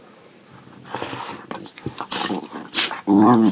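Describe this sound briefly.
Dogs play-fighting.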